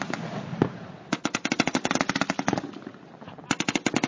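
Fireworks going off on the ground in rapid runs of sharp bangs, about ten or more a second: one run starting about a second in and lasting a second and a half, another near the end, with scattered crackling between.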